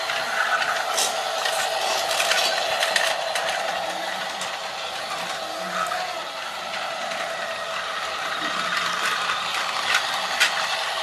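Battery-powered Lego Duplo toy train running on its plastic track: a steady whirring of the small motor and gears, with a few scattered clicks and light clatter.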